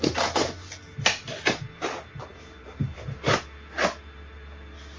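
A small blade slicing through packing tape on a cardboard shipping box, with the cardboard being handled: about ten short, scratchy rips and scrapes spread over several seconds.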